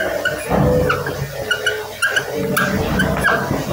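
Marker squeaking on a glass lightboard as a word is written: a string of short, high squeaks, some sliding in pitch.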